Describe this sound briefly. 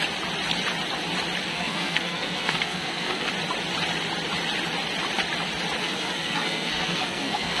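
Steady rushing of running water.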